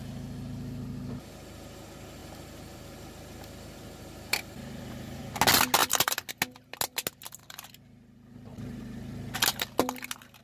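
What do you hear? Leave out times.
A car tyre slowly rolls over and crushes brittle snacks such as wafer ice-cream cones. There are about six separate bursts of crackling and crunching, over the steady low running of the car's engine.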